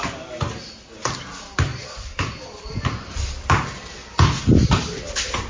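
Football being kicked and bouncing on a carpeted changing-room floor in a game of two-touch: about ten sharp thuds, irregularly spaced.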